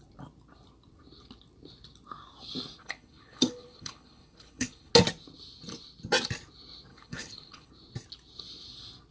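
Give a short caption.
Close-up chewing of a mouthful of rice, with a metal fork clinking and scraping against a stainless steel bowl: sharp clinks scattered through.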